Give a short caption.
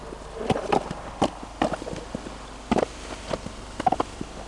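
Wooden log clothes racks knocking as they are set down on a table and stacked against each other: about a dozen irregular clunks.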